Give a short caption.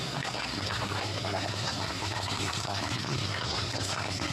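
Pork and pumpkin coconut-milk curry coming to the boil in a metal pan, a dense crackle of small bubbling pops.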